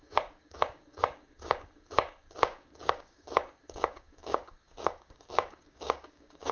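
Kitchen knife finely dicing an onion on a plastic chopping board: a steady run of sharp chopping strokes, about two a second.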